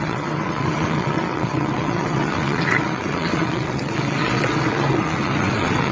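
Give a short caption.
Small motorcycle engine running steadily as the bike rides along a bumpy grass-and-mud track, heard from on the bike.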